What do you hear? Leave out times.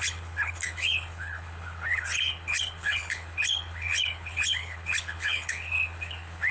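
Cockatiel singing.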